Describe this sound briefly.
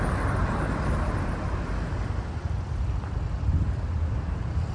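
Traffic on a busy main road.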